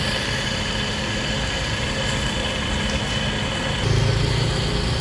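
A motor running steadily, with a louder low hum swelling in about three and a half seconds in.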